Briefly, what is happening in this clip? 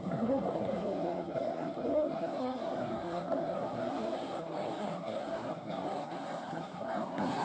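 BMW E30 drift car engines revving hard, rising and falling again and again as the cars slide sideways, over the hiss of spinning tyres.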